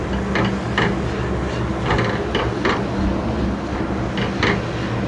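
Spatula scraping and stirring a thick, sticky mix of jaggery syrup, roasted flattened rice and nuts around a pan, in short strokes every half second to a second, over a low steady hum. The mixture has cooked down to the stage where it can be rolled into ladoos.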